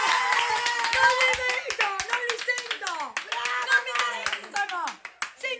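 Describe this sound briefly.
A woman's loud, excited voice, mostly drawn-out exclamation rather than clear words.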